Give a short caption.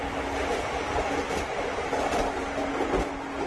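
Train running along the line, heard from inside the carriage: a continuous rumble of wheels on rail with a steady low hum that comes and goes, and frequent short clicks of the wheels over the track.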